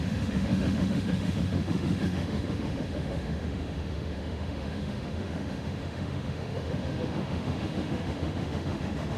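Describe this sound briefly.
BNSF freight train of covered hopper cars rolling past close by, a steady rumble and clatter of wheels on the rails.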